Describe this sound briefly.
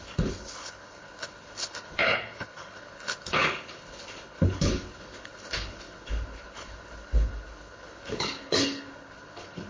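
Metal tongs and a carving fork knocking and scraping against a wooden cutting board as a piece of meat is turned and handled: scattered knocks and clicks.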